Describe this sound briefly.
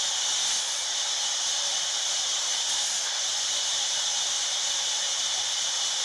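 Sawmill band saw ripping a long log lengthwise: a loud, steady, high-pitched hiss of the blade running through the wood.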